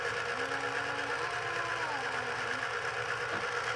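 Electric citrus juicer running, its motor whirring steadily as an orange half is pressed down onto the spinning reamer.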